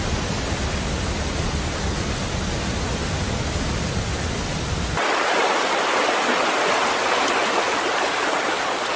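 Steady rushing hiss of noise with no tune. A little over halfway through, the deep rumble under it cuts out suddenly and the hiss turns brighter.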